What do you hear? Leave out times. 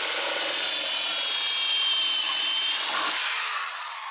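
Corded electric drill running: a quick blip.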